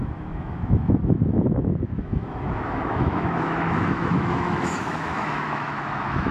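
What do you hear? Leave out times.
Audi A3 1.4 TFSI turbocharged four-cylinder with a full 2.5-inch Magnaflow exhaust, accelerating hard. The revs rise and drop back through gear changes, and the throttle cuts off sharply. Between pulls the exhaust runs rough and crackly at lower revs.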